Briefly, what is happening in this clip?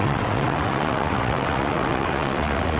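Steady road traffic noise: a low, drifting engine hum under a constant wash of passing-vehicle noise.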